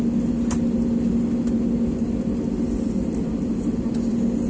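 Airliner cabin noise while taxiing: a steady low drone from the jet engines at idle, with a hum running through it. One brief click comes about three-quarters of a second in.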